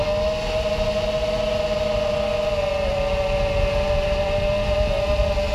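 Whine of an FPV racing quadcopter's four brushless motors (2207 2300KV, 5-inch tri-blade props), heard from the onboard camera in flight: a steady pitched hum that dips slightly midway and rises again near the end, over wind rumble.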